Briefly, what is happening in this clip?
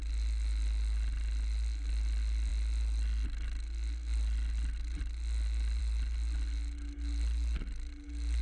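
35 hp Evinrude outboard motor running at speed, its tone wavering up and down, under a heavy low rumble of wind on the microphone. Now and then there are sharp knocks as the hull meets the chop.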